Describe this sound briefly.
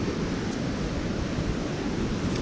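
Steady rushing noise of wind blowing over the microphone.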